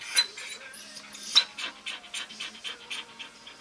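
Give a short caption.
Schnauzer panting rapidly in quick, short breaths.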